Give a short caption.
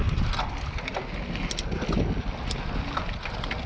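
Wind buffeting the microphone and mountain bike tyres rolling over a gravel trail, with scattered clicks and rattles from stones and the bike.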